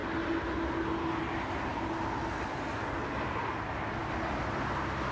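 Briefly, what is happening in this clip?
Jet engines of a twin-engine widebody airliner running on the runway: a steady rumble with a constant hum over it.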